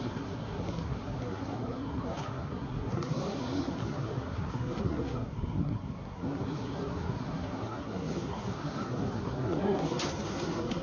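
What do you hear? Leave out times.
Steady low rumbling outdoor noise of wind and city traffic, with a few faint clicks as a hand-cranked fastener pull tester is turned steadily, loading a spike anchor set in a concrete roof deck.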